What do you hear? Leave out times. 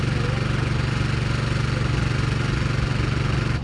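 Engine idling steadily with a low hum.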